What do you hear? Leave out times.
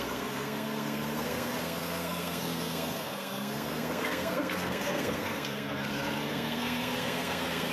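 Caterpillar D6R XL bulldozer's diesel engine working under load while pushing dirt and rock. Its pitch rises and falls over and over as the load changes, with a few brief drops in level.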